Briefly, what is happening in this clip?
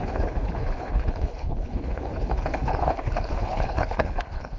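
Mountain bike ridden fast down a rough dirt trail over dry leaves: continuous rumble and rattle of the tyres on loose ground and the bike shaking over bumps, with many small knocks.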